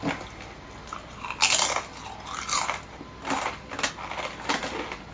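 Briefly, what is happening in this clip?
Someone crunching on Doritos corn tortilla chips.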